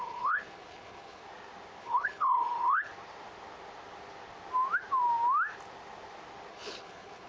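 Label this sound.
whistling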